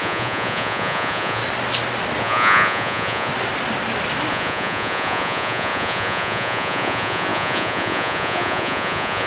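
Steady rain falling, an even hiss, with one short sound rising in pitch about two and a half seconds in.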